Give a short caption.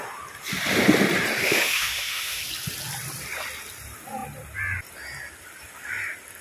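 Sea waves washing in among shore rocks.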